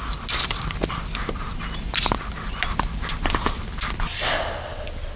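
Close-up eating sounds: chewing and biting fried rice, with sharp clicks and a brief scrape of a spoon against a ceramic bowl.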